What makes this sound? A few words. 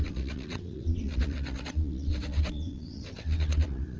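sandpaper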